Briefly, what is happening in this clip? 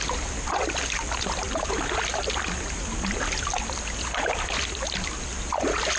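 Kayak paddle strokes through calm water: the blade dips, pulls and drips in an irregular rhythm of small splashes.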